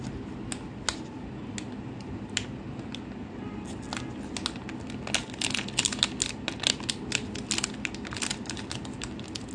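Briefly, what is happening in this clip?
Plastic wrapper of a Cadbury 5 Star 3D chocolate bar crinkling and tearing as it is unwrapped by hand.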